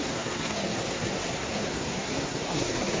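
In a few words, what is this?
stream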